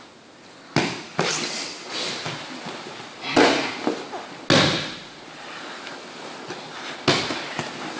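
Thuds and slaps of bodies and hands hitting foam martial-arts mats as a partner is thrown down and pinned in kneeling aikido techniques. Five sharp impacts: two close together about a second in, the two loudest in the middle, and one more near the end.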